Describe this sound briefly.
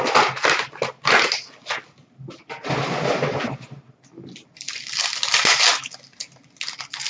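Hockey card pack wrappers being torn open and crinkled by hand, with cards and cardboard handled: irregular bursts of crinkling and rustling, with a faint steady low hum underneath.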